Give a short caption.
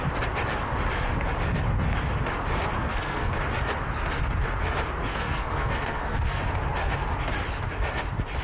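Steady wind rumble on the microphone of a camera carried by a runner, with the runner's footfalls and road traffic faintly mixed in.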